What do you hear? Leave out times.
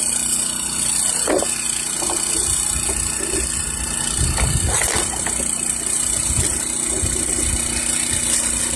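Handling of a small generator's ignition module on its sheet-metal bracket with a screwdriver: a few scattered clicks and knocks of metal and plastic.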